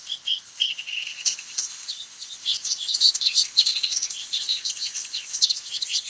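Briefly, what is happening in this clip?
Small songbirds chirping and singing in short high notes over a steady high-pitched insect buzz. The bird notes come in two busy spells with a quieter stretch between.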